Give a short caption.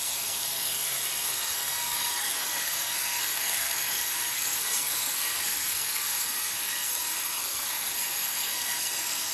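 Large sawmill band saw running and cutting lengthwise through a big teak log, a steady mechanical sawing noise with a strong high hiss.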